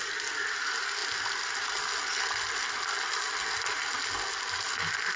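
Puris deep-frying in hot oil in an iron kadhai: a faint, steady sizzle, with a few sharp clicks, the loudest about five seconds in.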